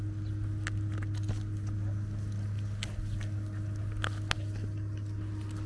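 Scattered small clicks and rustles of tall grass stems as a shiba inu pushes through them, over a steady low hum.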